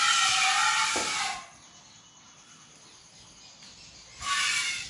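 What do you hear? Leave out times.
Streams of milk squirting by hand from a water buffalo's teats into a metal bucket, a ringing hiss in runs.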